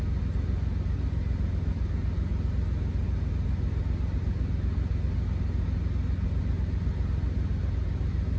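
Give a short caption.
Freightliner Cascadia's diesel engine idling, heard inside the cab as a steady low rumble.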